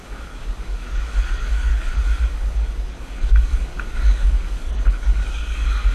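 Wind buffeting a GoPro camera on a skier moving downhill, a gusting low rumble, with the hiss of skis sliding and scraping over the snow. A few sharp clicks come in the middle, around three and a half to five seconds in.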